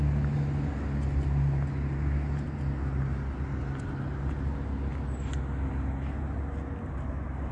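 An engine running at a steady idle, a low hum that slowly fades.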